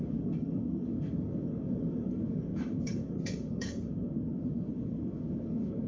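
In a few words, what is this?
tongs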